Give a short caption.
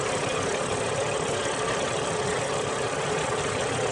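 Motorised outrigger boat's engine running steadily under way, a constant drone with wind and water noise.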